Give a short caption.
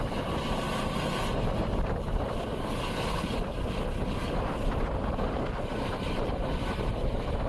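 Turbine helicopter with a fenestron tail rotor running steadily as it lifts off and climbs away overhead, with wind buffeting the microphone.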